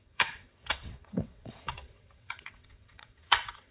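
AA batteries being pushed and snapped into a plastic toy's battery compartment: a run of irregular plastic clicks and taps, the loudest about three and a half seconds in.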